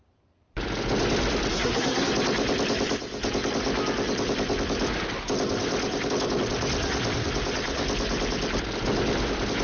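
Long burst of automatic submachine-gun fire, a dense rapid stream of shots that starts suddenly about half a second in and cuts off abruptly near the end.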